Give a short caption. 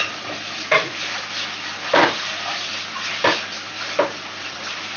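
Kitchenware being handled on the counter: a frying pan and utensils knocking and clinking, about ten separate knocks at irregular intervals.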